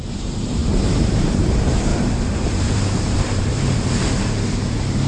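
A boat's engine running steadily underway with a low hum, with water rushing past the hull and wind on the microphone. It fades in over the first second.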